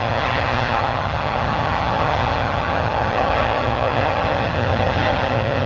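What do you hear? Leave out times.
Boeing 777-300ER's GE90 jet engines roaring as the airliner slows on its landing roll-out.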